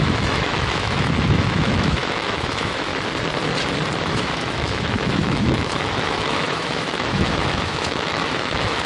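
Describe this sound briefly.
Torrential rain pouring down in a steady hiss, with uneven low rumbles coming and going underneath.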